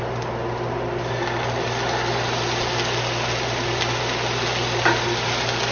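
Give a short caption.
Vegetables, lentils and rice sizzling in a frying pan.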